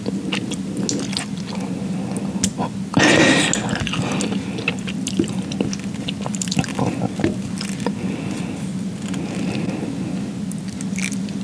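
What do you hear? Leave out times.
Close-miked chewing of cheese-filled dumplings in BBQ sauce, with many short wet mouth clicks and smacks.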